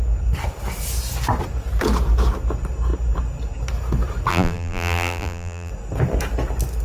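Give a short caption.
Unboxing handling sounds: a phone lifted out of its cardboard box tray and clear plastic packaging handled, giving scattered light clicks, taps and short scrapes.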